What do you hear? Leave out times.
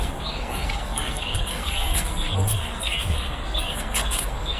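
Small birds chirping in quick runs of short calls over a steady low outdoor rumble.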